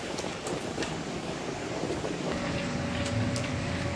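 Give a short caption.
Hot oil sizzling and bubbling in a wok as a crab omelette deep-fries, with steel ladles clicking and scraping against the wok.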